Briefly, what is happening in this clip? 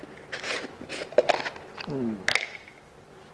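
Rustling and rubbing handling noise as hands are brushed together and a cloth wad is pressed and wiped on a wooden worktable.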